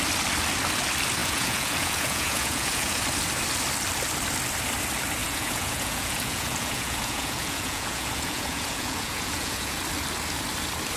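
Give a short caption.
Small woodland stream running over rocks and fallen leaves, a steady rush of water.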